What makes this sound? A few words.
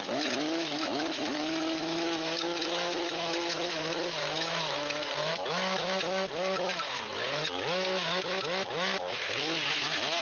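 string trimmer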